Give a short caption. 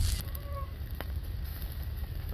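Satay-coated chicken feet and sausages grilling over a fire.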